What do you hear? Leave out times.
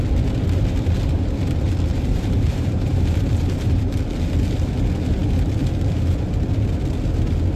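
Steady road noise of a vehicle driving on a wet motorway in the rain: a low rumble with a hiss of rain and tyre spray on top.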